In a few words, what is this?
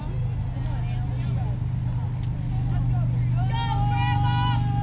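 cheering voices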